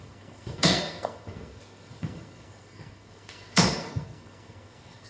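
Two steel-tip darts striking a Winmau Blade bristle dartboard, each a sharp thud, the first about half a second in and the second nearly three seconds later.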